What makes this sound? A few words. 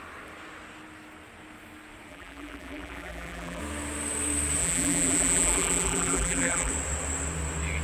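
vehicle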